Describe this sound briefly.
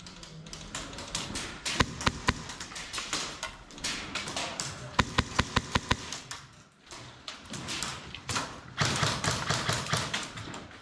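Bursts of rapid full-auto airsoft gunfire, each shot a sharp crack in quick even succession.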